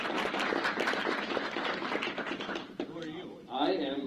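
Audience applauding, many hands clapping on a mono cassette recording; the applause dies away about three seconds in, and a man starts speaking near the end.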